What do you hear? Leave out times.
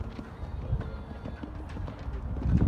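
Horses cantering on a sand arena.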